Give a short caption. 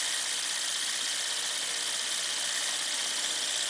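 A small can motor driving an HO brass 0-8-0 locomotive's drive line and gearbox, whirring steadily at low speed.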